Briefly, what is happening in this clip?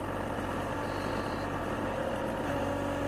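Excavator engine and hydraulics running steadily while the helical screw pile driver attachment turns a screw pile into the ground.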